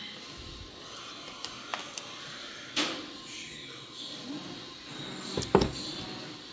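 Cardboard product box being handled and turned over by hand, with a sharp tap about three seconds in and a louder knock near the end, over a faint steady background noise.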